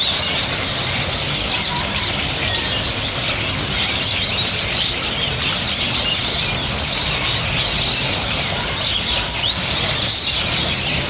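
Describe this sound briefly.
A dense, unbroken chorus of many birds chirping and calling, high-pitched and overlapping.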